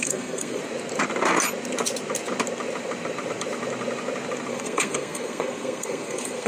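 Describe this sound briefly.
Hand tools on a bare Suzuki 800cc engine block.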